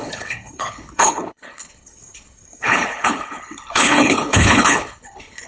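Stainless steel saucepan and kitchen vessels clattering and knocking on a gas stove, in a series of short bumps and scrapes. There is a sharp clink about a second in and a heavier knock about four seconds in.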